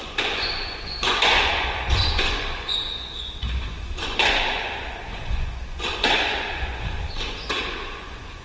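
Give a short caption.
A squash rally.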